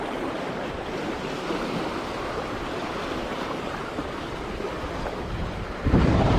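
Sea surf washing on the shore, with wind noise on the microphone. The sound grows louder with a low rumble about five and a half seconds in.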